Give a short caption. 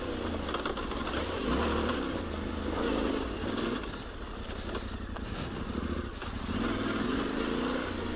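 Yamaha Ténéré 700's parallel-twin engine ridden hard off-road, its pitch climbing and falling again and again as the throttle is opened and closed.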